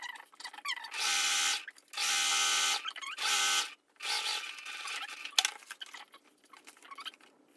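Domestic sewing machine stitching through waxed canvas in three short runs, each a second or less, with fabric rustling between them and a single sharp click a little later.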